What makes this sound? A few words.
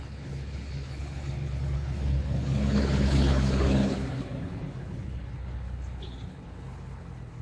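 passing vehicle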